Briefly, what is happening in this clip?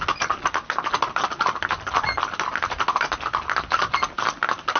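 Hooves of a four-in-hand pony team clip-clopping on brick paving, a dense, steady run of strikes.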